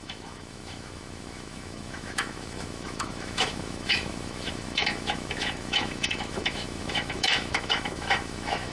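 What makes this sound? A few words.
ratchet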